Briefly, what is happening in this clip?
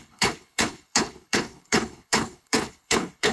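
Hammer blows on wood.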